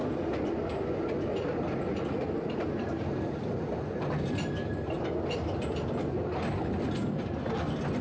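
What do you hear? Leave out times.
Taipingshan Bong Bong narrow-gauge forest train running steadily, heard from on board.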